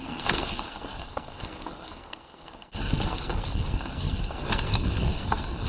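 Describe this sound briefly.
Mountain bike ridden along a dirt singletrack: a low rumble of wind and tyres on the camera microphone, with frequent rattles and knocks from the bike over bumps.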